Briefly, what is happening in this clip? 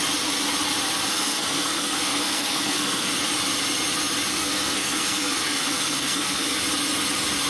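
Band sawmill running, its blade cutting lengthwise through a teak slab with a loud, steady noise.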